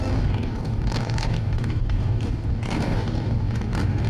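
Formula Offroad hill-climb buggy's engine running hard under load as it climbs a steep slope, a steady loud drone with scattered sharp crackles.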